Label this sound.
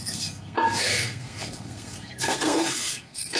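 kitchen vessels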